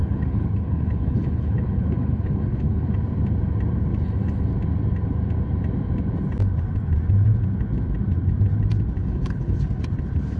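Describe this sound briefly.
Car engine and road noise heard from inside the cabin as the car is driven through a U-turn: a steady low rumble.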